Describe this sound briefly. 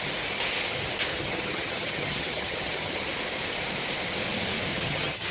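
Steady background hiss.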